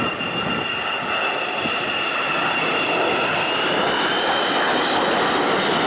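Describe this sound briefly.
Avro Vulcan XH558's four Rolls-Royce Olympus turbojets on a low flypast: a loud jet roar with a high, steady whine.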